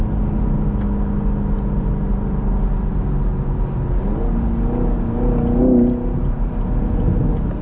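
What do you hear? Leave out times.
Car engine running at freeway speed over a steady rumble of road and wind noise, heard from inside a car.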